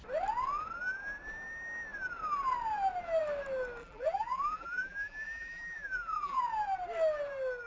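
Emergency vehicle siren in a slow wail: each cycle rises over about two seconds and falls over about two, starting about half a second in and repeating through the rest.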